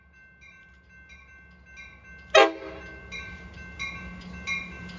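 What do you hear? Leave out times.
A train's air horn sounds the grade-crossing warning.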